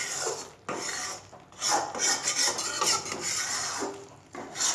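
Flat metal spatula scraping and stirring wheat flour roasting in ghee around a metal kadai, in several rasping strokes with short pauses between them.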